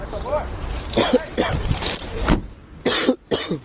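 A person coughing, a run of short sharp bursts from about a second in, with a last pair near three seconds in.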